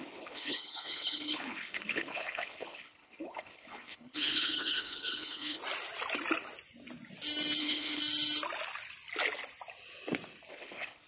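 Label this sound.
electrofishing shocker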